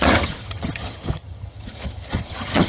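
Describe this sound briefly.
Close-range gunshots.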